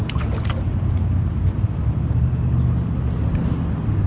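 Pool water sloshing and splashing faintly around someone standing in it, a few small splashes in the first second, over a steady low rumble.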